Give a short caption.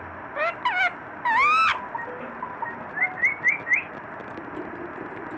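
Yellow (lutino) ringneck parakeets calling: groups of three to eight quick, high chirps in a row, repeated throughout.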